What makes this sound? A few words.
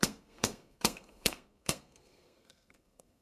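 hammer on anvil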